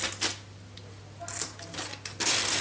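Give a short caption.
Clicks and scrapes of kitchen utensils and fish being handled on a plastic plate, coming in four short bursts.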